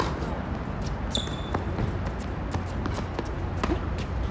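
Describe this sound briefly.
Tennis rally on a hard court.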